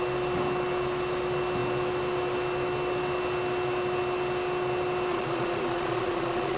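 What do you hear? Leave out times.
Electric passenger train standing at the platform, its onboard equipment giving a steady whirring hum with a constant tone.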